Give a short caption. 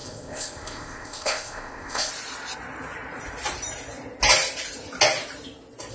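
Hands patting and pressing flounder fillets into a cornmeal coating on a plate, with scattered taps and knocks against the plate.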